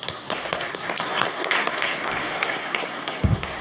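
Audience applause led by sharp claps close to the microphone, about four to five a second for the first two seconds. The applause then thins to a soft patter and dies away.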